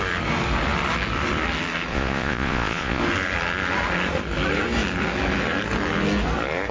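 Several motocross dirt bike engines revving, their pitch rising and falling repeatedly as they race, over a steady background of noise.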